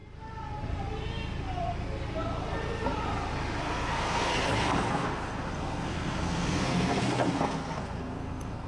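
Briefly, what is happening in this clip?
Street ambience of vehicles running and traffic noise, a steady low rumble, with indistinct voices.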